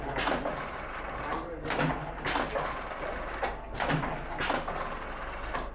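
Vertical form-fill-seal pouch packing machine running, clacking in a steady rhythm of about two strokes a second as it fills and seals a strip of spice pouches. Short high-pitched tones come and go between the strokes.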